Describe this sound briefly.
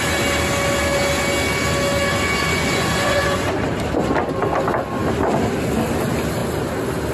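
Circular sawmill head saw running steadily.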